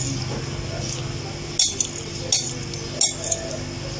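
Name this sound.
fork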